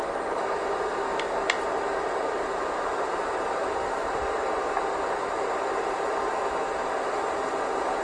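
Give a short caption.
Steady whirring hiss from the stove as a pan of hot water and sliced onions heats.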